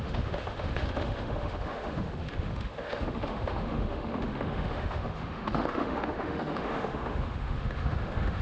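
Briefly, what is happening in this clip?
Full-suspension mountain bike rolling over loose rock and dirt, with the tyres crunching and the bike rattling over stones and wind rumbling on the camera microphone.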